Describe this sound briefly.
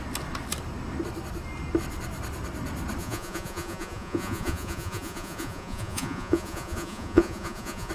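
Coloured pencil shading on drawing paper, a steady rubbing of the pencil across the paper.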